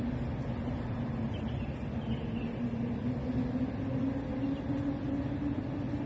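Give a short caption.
Steady outdoor city traffic hum: a wash of noise with a low droning tone that wavers slightly in pitch.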